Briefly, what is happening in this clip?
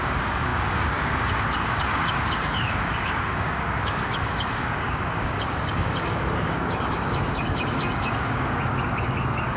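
A songbird singing phrase after phrase of quick, repeated short high notes over a steady outdoor background hiss.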